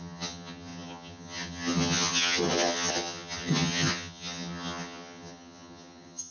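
Cardboard sheets rustling and scraping against each other as they are pulled apart and slid out by hand, with scattered taps and clicks, loudest about one and a half to two and a half seconds in.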